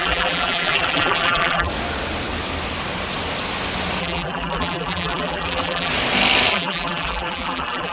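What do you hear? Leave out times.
Street traffic noise: cars on a wet road, a steady hiss of tyres and engines.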